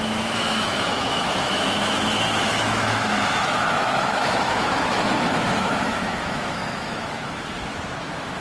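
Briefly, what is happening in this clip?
Road traffic passing, with two swells of engine and tyre noise.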